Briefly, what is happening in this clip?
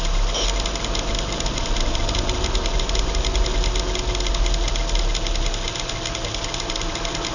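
Car engine and road rumble heard from inside the cabin as the car rolls slowly in traffic.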